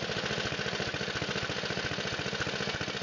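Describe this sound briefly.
Energic 712 tractor's single-cylinder diesel engine starting.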